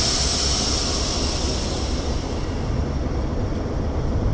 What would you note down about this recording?
Pedestrian bridge above the Smichov Railway Station. The composition of the locomotive and the flock of swifts, an important part of the Prague soundscape. The bridge connects Smíchov and Radlice district and in the middle is the stairs to the perron where few local trains are departure to Hostivice. In distance hums the highway and Mrázovka Tunel.